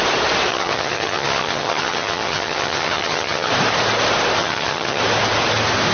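Steady rush of a fast, shallow creek running over rocks.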